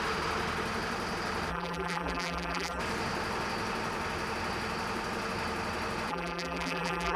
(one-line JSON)
{"title": "hosingen, centre d'intervention, signals and alarm sounds - hosingen, centre dintervention, fire truck engine start", "date": "2011-09-13 11:56:00", "description": "The sound of the start of the fire truck engine inside the buildings wagon garage.\nHosingen, Einsatzzentrum, Maschinenstart des Feuerwehrautos\nDas Geräusch vom Starten des Feuerwehrautos in der Garage mit den Einsatzwagen.\nHosingen, centre d'intervention, démarrage d'un camion d'intervention\nLe bruit du démarrage d’un camion d’intervention dans le garage.", "latitude": "50.01", "longitude": "6.09", "altitude": "500", "timezone": "Europe/Luxembourg"}